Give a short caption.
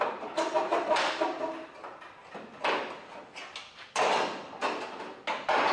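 A sheet-metal rocker panel scraping and knocking against a car's sill as it is pushed and worked into place, in irregular strokes of varying length.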